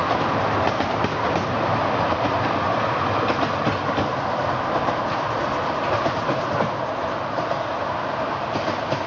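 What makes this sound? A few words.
train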